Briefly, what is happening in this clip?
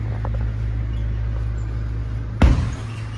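Steady low hum of a gym.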